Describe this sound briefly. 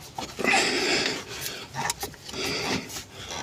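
Irregular rubbing and scraping of a hand and socket tool working at a bolt in a cramped engine bay.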